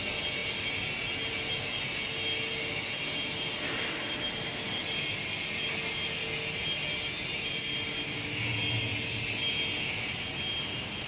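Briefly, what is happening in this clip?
Steady workshop machinery noise on a trailer factory floor.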